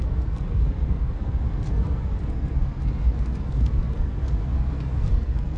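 Steady low rumble of wind buffeting the microphone at the seashore, with faint small ticks of a kitten chewing and lapping wet cat food.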